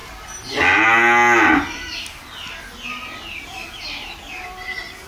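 A cow moos once, a single call of about a second starting about half a second in, its pitch rising slightly and then falling. Small birds chirp faintly throughout.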